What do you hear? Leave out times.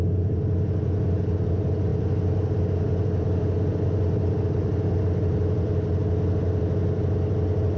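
Demolition derby car's engine running steadily, heard loud from inside its gutted cabin.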